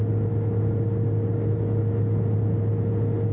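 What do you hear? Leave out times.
Turboprop engine and propeller heard from inside the passenger cabin in flight: a loud, steady drone with a strong low hum and a few higher steady tones, unchanging throughout.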